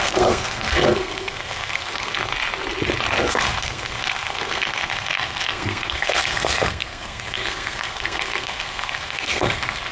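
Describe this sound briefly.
Shrimp, bow-tie pasta and peas sizzling in a frying pan as a spatula stirs them, with scattered scrapes and taps of the spatula against the pan.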